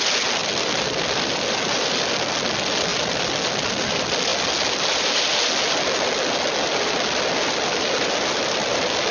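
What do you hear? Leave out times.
Steady rush of wind and engine noise in the open cockpit of a de Havilland Tiger Moth biplane in flight.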